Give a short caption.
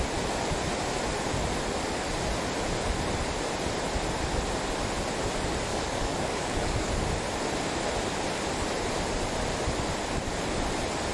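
Lidder River, a shallow glacial mountain river, rushing over a stony bed in white-water rapids: a loud, steady roar of water.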